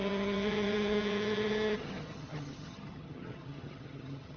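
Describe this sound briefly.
Single-seater race car's engine heard onboard, pulling hard at high revs with the pitch slowly climbing.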